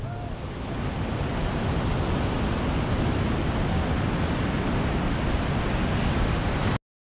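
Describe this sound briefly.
Loud, steady rush of big whitewater in Hance Rapid on the Colorado River, waves breaking around a raft, heard from on board the boat.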